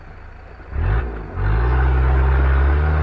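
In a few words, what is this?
vehicle engine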